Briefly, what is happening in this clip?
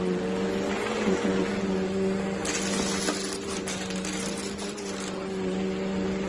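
Bissell upright vacuum cleaner running on a rug. The motor hums steadily, its pitch wavering slightly as it is pushed back and forth.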